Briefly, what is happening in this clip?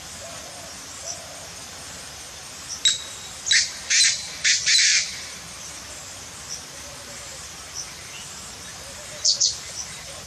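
Painted francolin calling.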